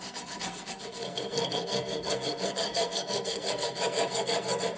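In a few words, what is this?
metalworking tools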